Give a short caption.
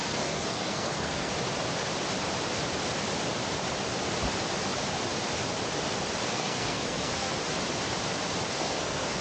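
Waterfall pouring and splashing over bare rock, heard from right inside the falling water as a loud, steady rush.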